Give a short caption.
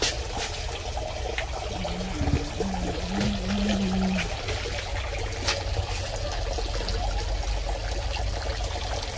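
Steady trickling of running water, an even splashing hiss with no break.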